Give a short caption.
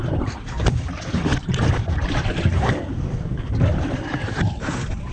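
Handling noise: the phone's microphone rubbing and knocking against shirt fabric and buffeted by wind, an uneven rumble with irregular crackles.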